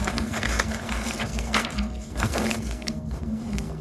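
Sheets of lined notebook paper rustling and crinkling as they are handled and turned, with irregular small crackles.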